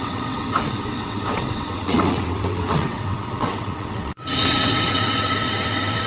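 Concrete pump truck's engine running steadily. After a sudden break about halfway through it carries on a little louder, with a steady high whine on top.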